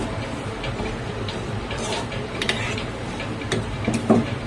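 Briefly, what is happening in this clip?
A spoon stirring a thick tamarind and jaggery mixture in a metal pot, with scattered light clicks and scrapes of the spoon against the pan.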